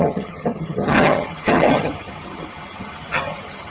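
A utensil clattering against a pan of frying potatoes, twice in the first two seconds, then two short taps near the end, over a faint steady sizzle.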